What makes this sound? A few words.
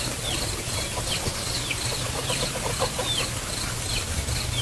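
cricket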